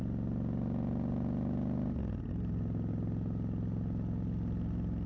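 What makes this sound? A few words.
motorcycle engine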